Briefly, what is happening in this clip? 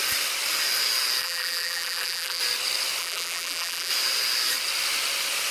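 Angle grinder with a sanding disc running steadily, grinding down a copper rivet head on a steel armor plate to thin it so the rivet can be punched out; the motor's whine wavers slightly under load.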